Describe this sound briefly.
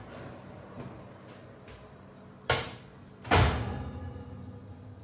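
A metal baking tray clatters as it is slid onto the rack of a Beko oven.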